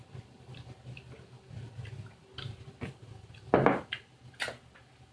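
Chewing a sauced chip, soft and wet, with small clicks. A sharp knock about two-thirds through.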